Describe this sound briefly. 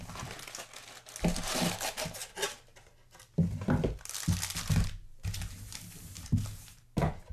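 Sports trading card packaging being opened by hand: wrappers crinkling and tearing, with irregular thunks of the box and packs handled on a table.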